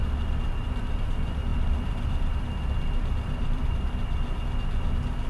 frankfurt, mouson tower, the central ventilation system
the constant humming of the central ventilation system at the mouson tower
soundmap d - social ambiences and topographic field recordings